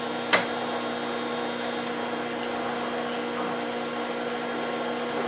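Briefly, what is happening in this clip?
Milling machine and phase converter running with a steady hum and several steady tones, coolant flowing, as a gear cutter cuts teeth into a silicon-bronze-welded spur gear.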